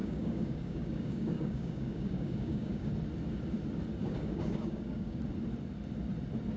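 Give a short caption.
Steady low rumble of trains running side by side on adjacent tracks, heard from inside a passenger car as a Suin-Bundang Line class 351000 commuter train set is hauled past. A few faint clicks come through.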